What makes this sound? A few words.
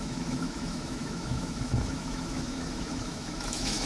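pouring water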